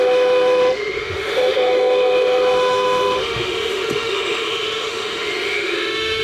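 Max Action toy dump truck driving, with a steady motor whir. Over it a horn sounds twice, a chord of several held pitches: about a second long, starting just after the beginning, then nearly two seconds long from about a second in.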